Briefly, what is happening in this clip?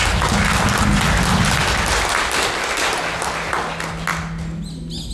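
Audience applauding.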